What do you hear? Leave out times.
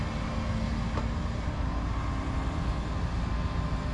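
Diesel engines and hydraulics of tracked excavators digging topsoil: a steady engine drone that rises and falls a little as they work.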